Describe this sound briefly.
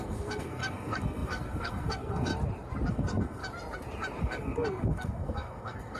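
Geese honking faintly at intervals over the pond, with a light, even ticking running underneath.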